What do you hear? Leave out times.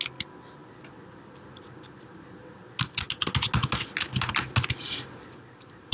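Computer keyboard typing.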